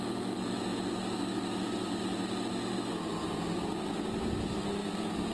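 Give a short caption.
Electric motors and propellers of a camera hexacopter buzzing loudly, heard from on board, their pitch wavering as the throttle changes.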